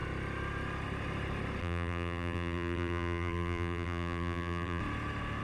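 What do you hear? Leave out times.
ATV engine running on a trail ride, its revs rising and falling again and again with the throttle.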